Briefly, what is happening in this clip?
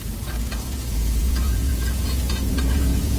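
Pork belly (samgyeopsal) sizzling as it grills, with light clicks and scrapes from a cooking utensil.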